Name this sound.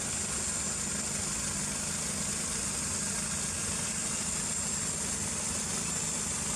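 car engine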